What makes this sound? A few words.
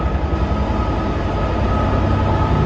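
freight train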